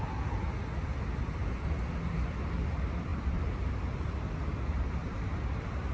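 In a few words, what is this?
traffic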